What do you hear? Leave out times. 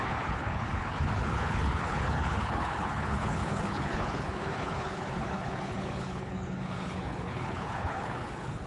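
Road traffic on a multi-lane road: cars and fire trucks driving past.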